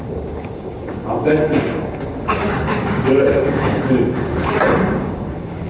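Indistinct speech: a voice says two short phrases that cannot be made out, with one sharp click about four and a half seconds in.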